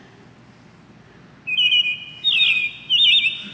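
Apple Watch hourly chime marking the turn of the hour. About one and a half seconds in, a high, clear, chirp-like tone sounds, followed by two quick warbling trills.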